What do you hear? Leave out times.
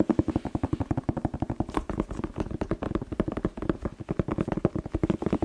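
Fingers tapping rapidly on a whole red bell pepper right at the microphone, a dense, fast patter of light taps over a steady low note.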